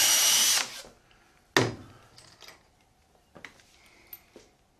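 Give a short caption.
Cordless impact driver sinking screws into 2x4 lumber.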